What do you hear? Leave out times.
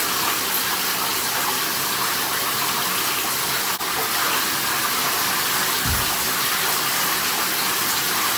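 Shower water running steadily, an even hiss of spray.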